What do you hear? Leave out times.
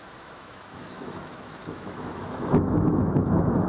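Thunder rolling in.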